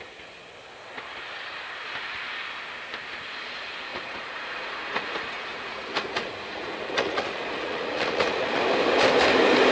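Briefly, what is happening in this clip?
Three-car Class 117 diesel multiple unit approaching and passing.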